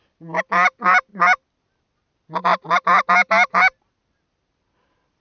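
Goose honks, loud and close: a run of about four starting half a second in, then a quicker string of about seven near the middle.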